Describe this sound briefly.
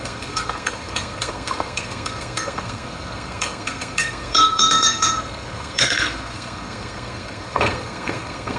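Kitchen utensils clinking and knocking against a glass measuring cup and a stainless skillet, in scattered clusters.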